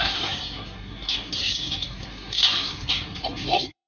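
Bath water splashing and being poured from a metal bucket over a toddler, in several bursts about a second apart, with a child's brief vocal sound near the end; the sound cuts off suddenly at the end.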